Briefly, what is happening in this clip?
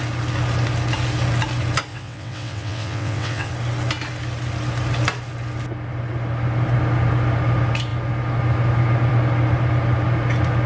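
Fried rice with diced sausage sizzling in a stainless steel skillet while a spatula stirs and scrapes it.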